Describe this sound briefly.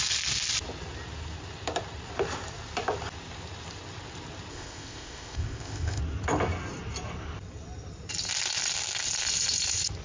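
Cooking in pots.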